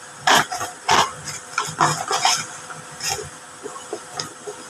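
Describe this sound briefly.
Handling noises: scattered taps and knocks of small items being picked up and set down on a wooden table.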